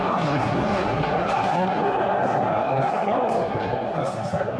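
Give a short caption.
Ice hockey rink sound: indistinct crowd voices echoing in the arena, with irregular sharp knocks and clacks of sticks, puck and boards.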